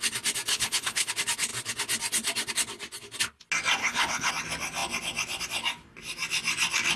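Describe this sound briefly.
Hand file rasping back and forth across the riveted grip of a sword in quick repeated strokes, with a few brief pauses.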